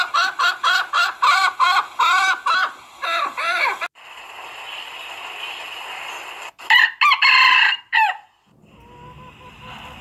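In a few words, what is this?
chicken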